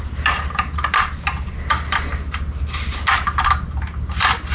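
Light, irregular clicks and taps of a Remington 870's polymer Magpul forend and its fittings being handled and fitted by hand, with a few sharper clicks among them.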